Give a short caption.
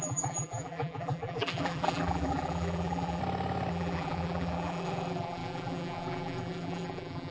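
2017 Harley-Davidson Road Glide Special's Milwaukee-Eight 107 V-twin idling with a fast, lumpy low beat.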